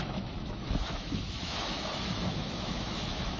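A ship's hull sliding sideways off the slipway and hitting the river, with a heavy knock about half a second in, then rushing, splashing water that builds and holds. Wind buffets the microphone throughout.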